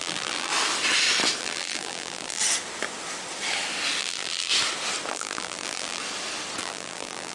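Rustling handling noise close to the microphone as the camera is moved about, with a few sharp clicks and short bursts of hiss.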